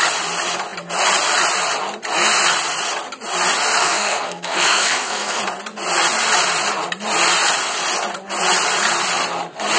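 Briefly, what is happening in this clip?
Domestic flatbed knitting machine carriage being pushed back and forth across the needle bed, each pass a rasping, clattering sweep of the needles.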